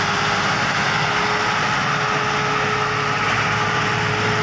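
Massey Ferguson 240 tractor's three-cylinder diesel engine running steadily under load as it pulls a heavily loaded mud trolley.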